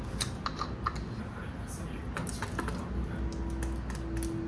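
Light, scattered clicks and taps of kitchen food preparation, hands handling utensils and a mayonnaise bottle. A faint steady hum starts a little past halfway.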